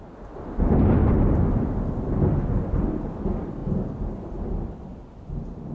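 Thunder: it swells out of silence, breaks into a loud crack about half a second in, then rolls on as a long low rumble that slowly fades.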